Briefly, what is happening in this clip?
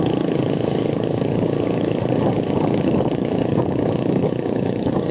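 Motorcycle engine running while the bike is ridden along a paved road, mixed with steady road and riding noise.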